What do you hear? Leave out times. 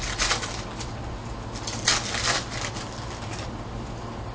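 Chromium trading cards being thumbed off a pack one after another.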